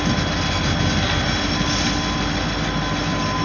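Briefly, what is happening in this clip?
Freight train boxcars rolling slowly past, steel wheels rumbling on the rails with a thin steady squeal and a few sharp clicks.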